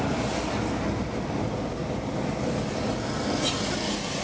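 Steady rumble and noise of a vehicle in motion, heard from on board.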